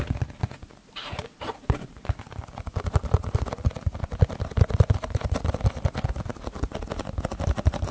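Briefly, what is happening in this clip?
Close-miked ASMR handling sounds: a dense run of light scratching and tapping clicks on small objects.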